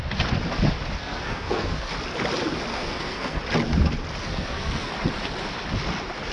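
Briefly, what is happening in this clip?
Wind buffeting the microphone over the rush of water past the hull of a Taipan 5.7 catamaran sailing fast, at about 18–19 km/h, with irregular slaps and splashes of spray against the hull.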